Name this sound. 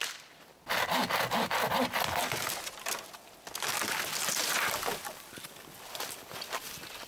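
hand saw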